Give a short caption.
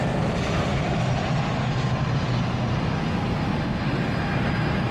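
Boeing 737-900ER's CFM56-7B turbofan engines on final approach and landing: a steady, loud rushing jet noise with a faint high whine, ending as the aircraft touches down on a wet runway.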